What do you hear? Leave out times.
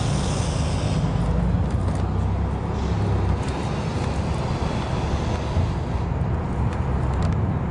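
Steady road traffic noise, a continuous rumble of passing cars with no single event standing out.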